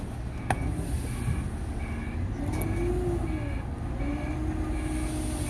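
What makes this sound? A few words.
construction machinery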